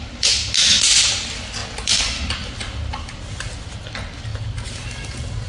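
Four sharp clicks or knocks, each fading quickly: three about a third of a second apart starting about half a second in, and a fourth about a second later. Only faint small sounds follow.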